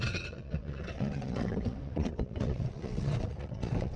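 Rummaging through a bin of mixed secondhand goods: items knocking and clattering against each other, with a brief ringing clink near the start, over a steady low rumble.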